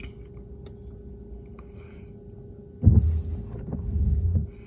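A sudden low rumbling buffet on the microphone about three seconds in, lasting about a second and a half and then cutting off, as the handheld phone is moved. A faint steady hum runs under it.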